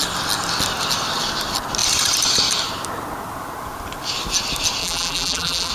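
Fly reel's click-and-pawl drag ratcheting rapidly as a hooked fish runs and pulls line off the spool, in three spells with the loudest about one and a half seconds in.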